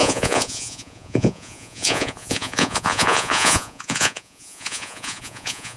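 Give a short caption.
Paper banknotes handled and counted by hand.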